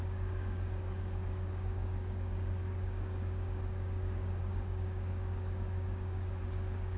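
A steady low hum with a faint higher tone and background hiss, unchanging throughout.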